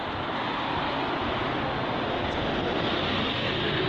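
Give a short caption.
Steady rushing street noise outdoors that swells and fades slowly.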